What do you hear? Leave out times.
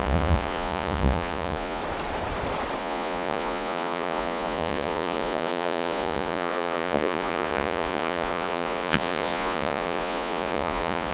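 Shallow mountain stream rippling over stones and pebbles: a steady, even rushing of water.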